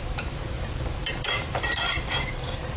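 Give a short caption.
Steel and friction clutch plates clinking against each other and the clutch basket as they are handled and fitted.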